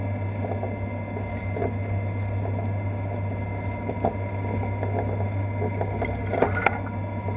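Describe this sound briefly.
Steady hum of the kinetic sculpture's machinery.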